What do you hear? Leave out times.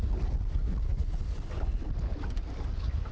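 Wind buffeting the microphone in a heavy, uneven rumble, with a few small knocks and clicks.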